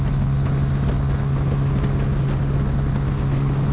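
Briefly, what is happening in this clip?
Bajaj Boxer's single-cylinder four-stroke engine running at a steady cruising speed, holding one constant note, with wind rushing over the microphone.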